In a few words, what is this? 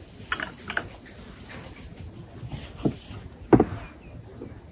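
bird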